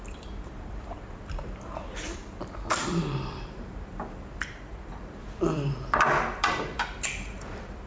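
Close-up sounds of eating fish by hand: fingers picking and squishing through fish in sauce, with a few sharp clicks. Two short murmurs with falling pitch come about two and a half and five and a half seconds in.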